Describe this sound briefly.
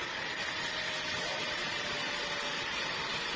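Band sawmill running with its blade cutting lengthwise through a teak log. A steady, even rasp of the blade in the wood over the machine's drive noise.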